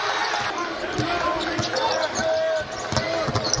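A basketball being dribbled on a hardwood court, irregular bounces over steady arena noise.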